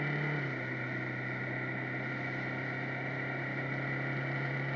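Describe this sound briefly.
Motorcycle engine running at road speed.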